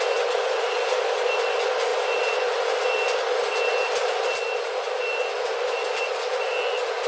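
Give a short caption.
Stick (SMAW) arc welding on the root of a 10-inch steel pipe elbow-to-flange joint: the arc crackles and sizzles steadily.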